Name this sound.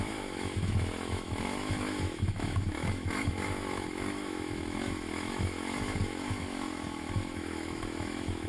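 ATV engine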